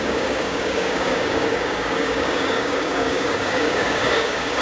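Model train running along the layout track close by: electric motor whine and wheels running on the rails, over a steady background hiss.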